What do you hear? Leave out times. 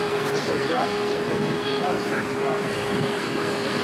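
Wind and rushing sea noise aboard a ship under way, with a steady hum and faint voices in the background.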